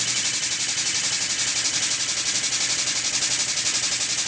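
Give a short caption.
Shop press pump running with a steady, fast mechanical chatter as the ram forces a new wheel bearing onto a 1964 Lincoln Continental rear axle shaft.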